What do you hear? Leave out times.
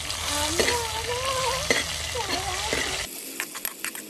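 Sliced tomatoes and green chillies sizzling in hot coconut oil in a clay cooking pot as a steel ladle stirs them.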